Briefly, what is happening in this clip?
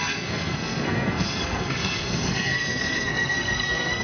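Loaded autorack freight cars rolling past with a steady rumble, their wheels squealing in high, steady tones that fade in and out.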